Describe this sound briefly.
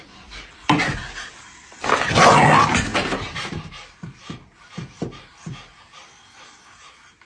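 A pomsky dog huffing and panting in four loud bursts while she plays at a self-moving toy.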